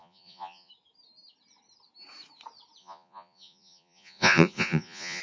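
Small birds chirping in quick, high, short calls. Near the end come a couple of sharp clicks and a brief cough.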